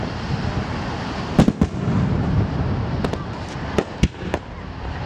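Aerial firework shells bursting at a public display: a string of sharp bangs, two close together under two seconds in and a cluster around four seconds in, over a steady rushing background.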